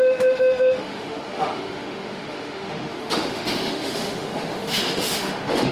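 Metro train door-closing warning beeps: a rapid, evenly pulsed series of loud beeps, about six a second, that stops about half a second in. The train's steady running noise follows, with a few louder rushing bursts later on.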